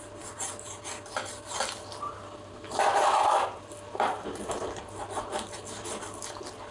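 Chef's knife cutting and scraping raw chicken thigh meat off the bone on a wooden cutting board: quiet scrapes and light ticks of the blade, with one longer, louder scrape about three seconds in.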